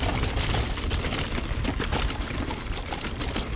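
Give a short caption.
Mountain bike descending a dirt and gravel trail, heard through a helmet-mounted action camera: tyres rolling over the dirt and the bike knocking and rattling over bumps, with wind rushing across the microphone as a heavy rumble.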